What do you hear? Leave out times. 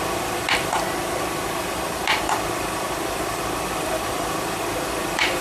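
Plastic push-buttons on the back of a Technoline WS 6762 weather station clicking.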